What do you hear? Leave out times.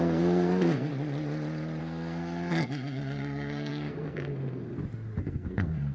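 Rally cars at full throttle, one after another: engines revving hard and changing up through the gears as they pass, with a few sharp pops.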